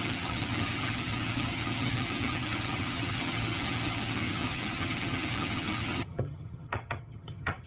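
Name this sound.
appliance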